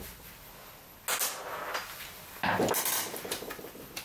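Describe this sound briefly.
Small metal parts and a hex key clinking and rattling against a motorcycle engine's cylinder head as the decompression lever cover is unscrewed and lifted off: a series of sharp clicks.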